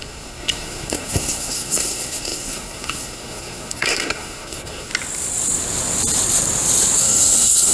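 Trail-camera field sound: rustling and light clicks of animals moving in dry leaves, then one sharp crack about four seconds in as red deer stags clash antlers. After that, high insects chirring in summer grass grow steadily louder and cut off abruptly near the end.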